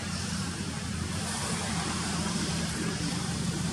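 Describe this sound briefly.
Steady low engine-like hum over a constant background hiss.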